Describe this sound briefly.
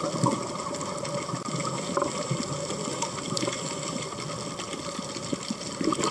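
Underwater sound picked up by a camera in its housing: a steady wash of water noise that swells into louder bubbling now and then, typical of a scuba diver's exhaled bubbles, with a few sharp clicks.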